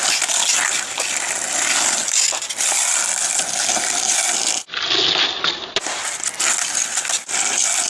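Skateboard wheels rolling on rough asphalt, with several sharp clacks as the board's tail pops and the board lands during ollie attempts; the loudest clack comes near the end.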